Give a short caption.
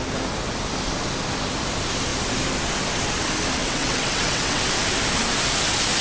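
Steady hiss of rain on a wet city street.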